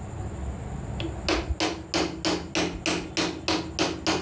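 Hammer striking a sewing machine's steel needle bar to knock it out of its bushing, metal on metal. After about a second and a half of quiet, a steady run of sharp taps at about three a second.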